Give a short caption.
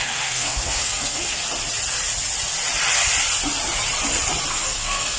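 Chicken breast pieces and cucumber sizzling steadily as they are stir-fried in a non-stick pan, with a spatula stirring and now and then clicking against the pan.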